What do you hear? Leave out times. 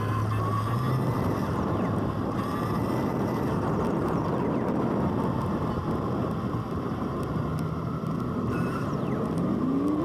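Wind rushing over the microphone of a camera on a moving bicycle, with tyre noise from the path.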